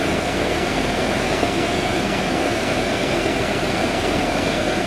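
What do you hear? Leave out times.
Steady cabin noise inside a 2011 Orion VII hybrid bus standing still, its engine and ventilation running with a thin steady whine above the hum.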